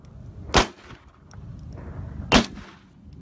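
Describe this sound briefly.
.22 calibre target pistol firing nine sharp single shots.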